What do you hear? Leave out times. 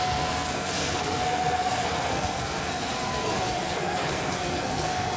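Automatic capsule filling and packing machinery running: a steady mechanical noise with a constant whine, and scattered light clicks and clatters from the moving parts.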